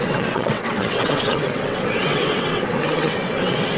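Electric R/C monster trucks racing on a dirt track: motor and gear whine rising and falling with the throttle over tyre noise, with a couple of sharp knocks about half a second in.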